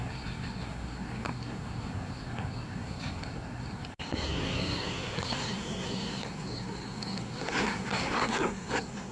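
A cricket chirping faintly and steadily, about three chirps a second.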